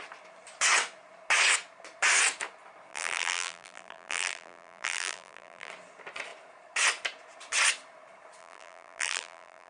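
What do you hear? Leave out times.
A printed paper sheet being sliced with the edge of a Masamoto santoku kitchen knife in a paper-cutting sharpness test. First come three longer slicing strokes.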